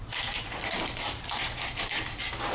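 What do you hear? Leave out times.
Lumps of biochar charcoal clattering and crunching against each other and a plastic tub as a magnet in a plastic container is stirred through them, with nails clinking.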